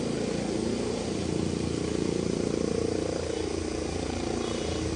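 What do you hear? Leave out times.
Helicopter taking off and climbing away. Its rotor and engine noise runs steadily and loudly, with slow swells in loudness.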